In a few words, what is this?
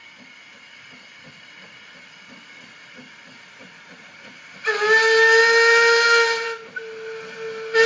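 steam locomotive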